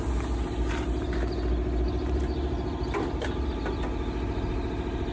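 An engine idling steadily, with two sharp clicks a little past the middle.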